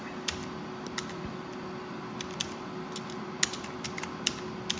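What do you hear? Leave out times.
Computer keyboard keys clicking in scattered presses over a steady hum.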